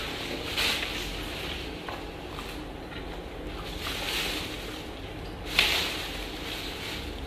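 Monkeys eating longan and lychee: short crackling and rustling of fruit shells and leafy branches as they bite and peel, with a sharper crackle about five and a half seconds in.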